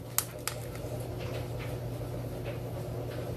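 Two light clicks, then soft scraping and tapping as a fork scoops pesto from a plastic container onto a plate of zucchini noodles, over a steady low hum.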